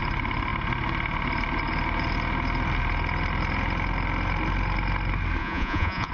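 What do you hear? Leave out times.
Motorcycle engine running under way, with wind noise on the bike-mounted camera's microphone.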